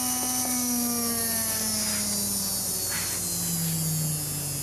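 Electric motor of a Unimat SL jeweler's lathe running free with no drive belt fitted. It gives a whine of several steady tones that slides steadily down in pitch as the motor slows. There are a couple of light clicks about half a second in.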